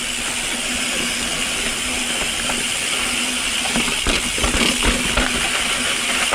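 Mountain bike rolling down a rocky trail: steady tyre and wind noise with a faint steady hum. About halfway through comes a run of sharp knocks and rattles as the bike goes over rocks.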